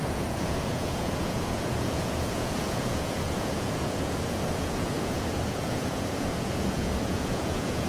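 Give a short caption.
Seawash churning at the stern of a 17,400-ton car ferry under way: a steady, dense rush of wake water.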